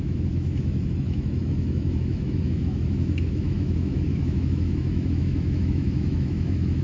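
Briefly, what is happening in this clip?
Sport motorcycle engine idling steadily while stopped in traffic.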